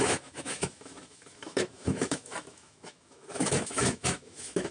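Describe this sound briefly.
Scissors blade slitting the packing tape along the top of a cardboard box and scraping over the cardboard, in irregular bursts with short pauses.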